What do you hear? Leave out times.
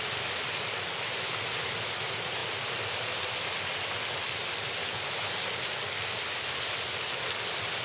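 Steady, even rush of water pouring over a small step waterfall into a stream pool.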